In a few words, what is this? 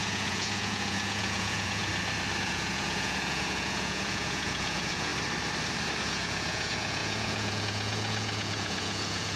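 dump truck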